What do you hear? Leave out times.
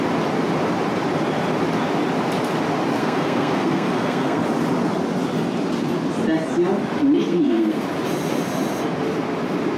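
Inside a 1966 MR-63 rubber-tyred Montreal metro car running through a tunnel: a steady loud rumble from the running gear.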